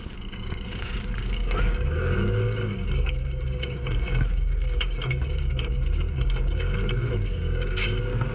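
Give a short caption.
Trailmaster 150 go-kart engine running and revving, its pitch rising and falling with the throttle as the kart drives over rough dirt, with scattered knocks and rattles.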